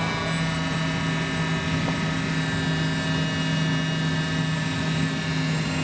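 Twin Garrett ATF3-6 turbofan engines of an HU-25C Falcon jet at takeoff power, heard inside the cabin: a steady jet roar with a whine of many high tones over a low hum. The low hum cuts off near the end.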